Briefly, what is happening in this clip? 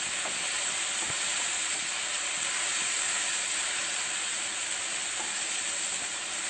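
Sliced onions and ginger-garlic paste frying in ghee and oil in a pan: a steady sizzle, with a spatula stirring and scraping through them. This is the sauté that cooks off the raw smell of the ginger-garlic paste.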